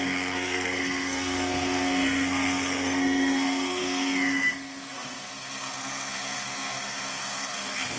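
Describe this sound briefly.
CNC milling machine's spindle and end mill cutting a circular pocket in a metal plate by circular interpolation: a steady spindle whine over a harsh cutting sound.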